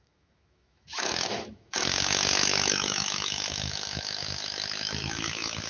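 Cordless drill-driver driving a large screw into a timber brace: a short burst of the motor about half a second in, then after a brief pause a continuous run of about four and a half seconds as the screw goes in.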